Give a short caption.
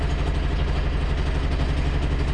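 Yanmar marine diesel engine idling steadily with an even firing beat, cooling water splashing out of the hull's wet-exhaust outlet.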